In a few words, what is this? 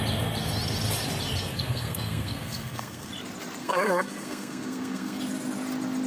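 fowl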